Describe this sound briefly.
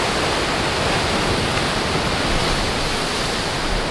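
Surf on a rough sea breaking against a rocky shore, a steady wash of waves with wind buffeting the microphone.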